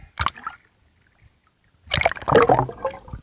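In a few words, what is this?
water splash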